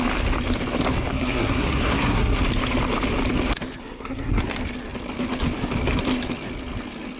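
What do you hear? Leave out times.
Mountain bike ridden over rough, rocky trail: the bike rattling and the tyres crunching over stones.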